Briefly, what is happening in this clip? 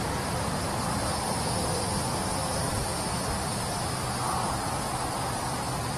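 Steady, high-pitched insect chirring outdoors, unbroken throughout, with a faint low hum underneath.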